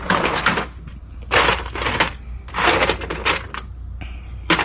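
Small screws rattling and clicking as they are rummaged through by hand, in a few short bursts with a single sharp click near the end.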